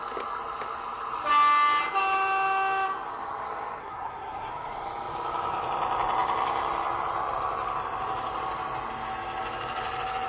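Sound decoder in a Bachmann class 117 DMU model sounding a two-tone horn about one and a half seconds in, a short note followed by a longer, higher one. Under it runs the decoder's recorded diesel engine sound, swelling about halfway through as the unit passes.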